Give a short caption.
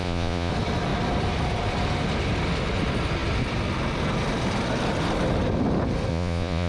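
Go-kart engine heard from onboard as the kart laps the track, over a heavy steady rumble.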